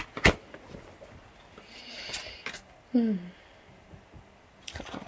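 A woman breathing softly, with one short falling hum about two and a half seconds in and a few small clicks at the start and near the end.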